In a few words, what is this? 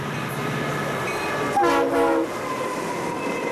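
freight train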